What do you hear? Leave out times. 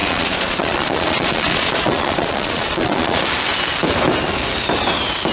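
Fireworks going off continuously in a dense, irregular crackle of pops and bangs.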